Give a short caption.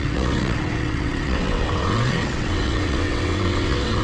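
Single-cylinder four-stroke dirt bike engine being ridden on a trail.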